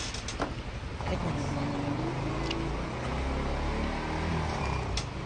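A motor vehicle's engine running with a steady low drone, with a few light clicks from cardboard packaging being handled.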